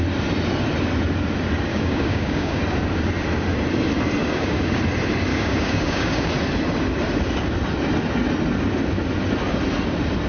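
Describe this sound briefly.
Double-stack intermodal well cars of a freight train rolling past close by: a steady, loud rumble of steel wheels on rail, with a constant patter of clicks from the wheels over the track.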